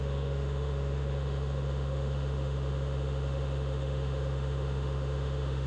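Kubota D722 three-cylinder diesel of a 1.2-ton mini excavator running steadily at full throttle while the boom cylinder pulls against an anchored crane scale, loading the hydraulics.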